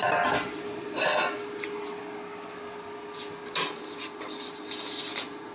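Short metal clatters, scrapes and a sharp knock as a welded metal charge-air cooler housing is handled and set down, over a steady low hum.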